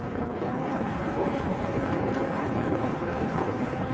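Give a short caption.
Parrot Disco fixed-wing drone's electric motor and rear pusher propeller running as a steady, buzzing whine heard from on board, over wind rushing on the microphone.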